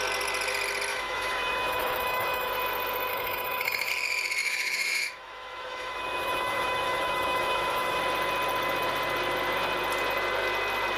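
Milling machine running with an end mill cutting a recess into aluminium: a steady spindle whine over the chatter of the cut. The sound dips briefly about five seconds in, then builds back up.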